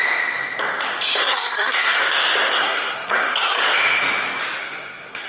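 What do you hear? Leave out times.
Table tennis rally.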